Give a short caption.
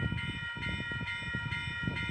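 Level crossing warning bells ringing in a fast, even rhythm.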